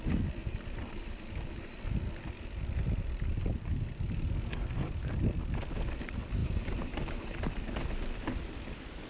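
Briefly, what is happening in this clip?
A mountain bike ridden over rough ground, with wind buffeting the microphone and the bike rattling, with scattered sharp knocks.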